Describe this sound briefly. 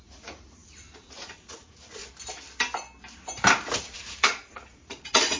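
Manual tire changer's steel bead-breaker arm being levered down against a tire sidewall to break the bead off an 18-inch rim: metal clanks and rattles in several separate bursts.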